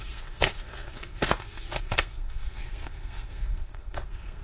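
A deck of oracle cards being shuffled by hand: a run of short, irregularly spaced card slaps and rustles.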